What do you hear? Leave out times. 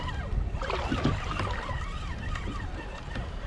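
Wind rumbling on the microphone over water sloshing against a plastic sit-on-top fishing kayak's hull.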